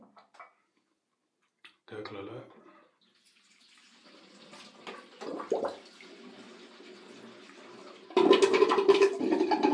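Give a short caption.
Water splashed onto the face by hand over a running bathroom tap, rinsing off after the first pass of a shave.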